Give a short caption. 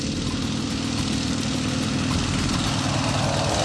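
Antonov An-2 biplane's nine-cylinder radial engine and propeller flying a low pass.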